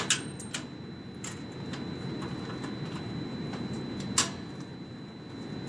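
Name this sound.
ductwork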